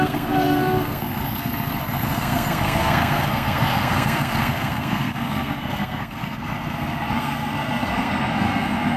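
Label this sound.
train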